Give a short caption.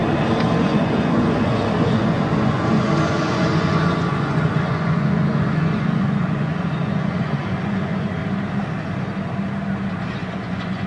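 Diesel switcher locomotives, a GP15-3 leading an MP15DC, running with a freight train of gondolas.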